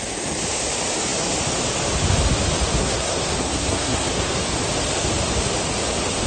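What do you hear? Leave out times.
River water rushing and pouring through an opening in an old concrete dam wall, a steady wash of noise.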